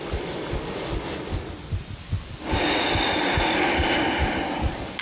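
A woman's long, audible breath starting about halfway through, over soft low thumps that repeat a few times a second.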